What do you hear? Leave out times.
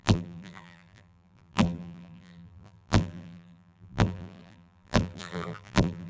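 Rubber mallet striking a car's door frame over and over.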